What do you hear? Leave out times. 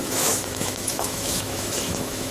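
Puppies shifting and nuzzling against their mother dog on a bed: faint rustling and small movement noises.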